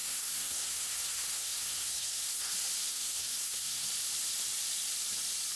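Thick tamarind extract poured into hot gingelly (sesame) oil with fried dry red chillies, mustard seeds and curry leaves, setting off a loud, steady hissing sizzle as the water in the extract hits the oil. The sizzle dies down near the end.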